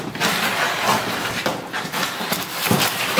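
Plastic dog carrier with a wire-grid door being gripped and moved, rattling with repeated knocks and scrapes.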